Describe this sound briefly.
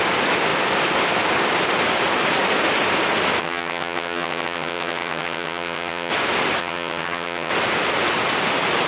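Steady rain falling on garden plants and leaves, an even, unbroken hiss of water.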